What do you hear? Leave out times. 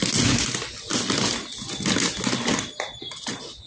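Black plastic courier bag crinkling and rustling in irregular bursts as it is handled and cut open with scissors.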